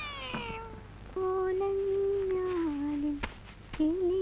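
A man's groan sliding down in pitch and trailing off, then a cow lowing: long calls, each held on one note and then stepping down to a lower one, the second starting near the end.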